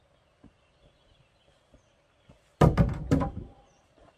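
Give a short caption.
Machete chopping into a freshly cut wooden log to notch it.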